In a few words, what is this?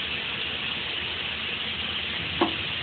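underpinner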